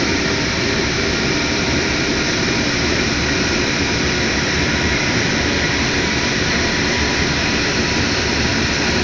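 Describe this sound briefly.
Paris Métro MP89CC rubber-tyred train running at steady speed through the tunnel, heard from inside the car: an even rumble and rush of running noise with a few faint steady tones, and no change in level.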